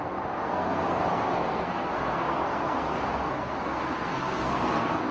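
Motorway traffic: a steady rush of passing cars and tyre noise, swelling as vehicles go by about half a second in and again near the end.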